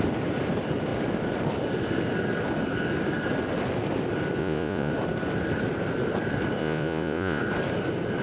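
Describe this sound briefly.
Jet airliner taxiing on its rear-mounted engines.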